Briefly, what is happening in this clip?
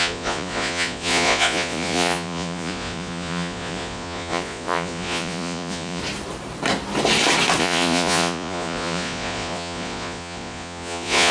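Hands working bread dough in a plastic bowl: scattered soft knocks, slaps and rubbing against the bowl, in uneven bouts.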